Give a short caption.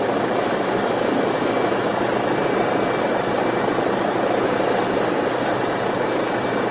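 Helicopter cabin noise in flight, heard from inside: the loud, steady din of the rotor and engines with a constant high whine running through it.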